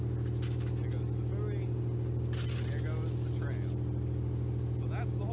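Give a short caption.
Lobster boat's diesel engine running steadily under way, a loud constant drone with a strong low hum.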